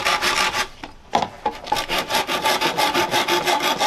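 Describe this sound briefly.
A hand saw cutting through wood with fast, rasping strokes.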